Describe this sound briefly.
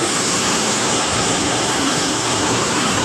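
Water released through a dam's sluice gates rushing down a concrete outflow channel in white, foaming torrents: a loud, steady rush of water.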